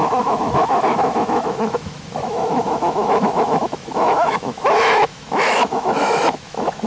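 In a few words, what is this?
bear cubs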